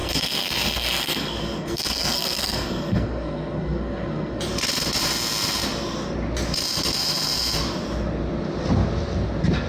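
MIG welder's arc making four short welds on a steel frame, each a burst of crackling hiss about a second long, with a few light knocks in between and after.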